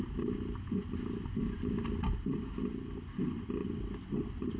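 Mother cat purring while nursing her newborn kittens: a low, rough, continuous purr that pulses with her breathing, with one sharp click about two seconds in.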